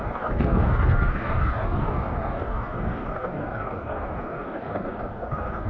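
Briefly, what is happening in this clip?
Rumbling trail noise from an electric mountain bike being ridden up a rough climb, with wind buffeting the microphone.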